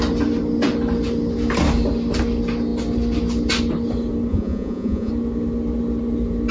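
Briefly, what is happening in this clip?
Kitchen handling sounds over a steady low hum: a few soft knocks as the fridge door is shut.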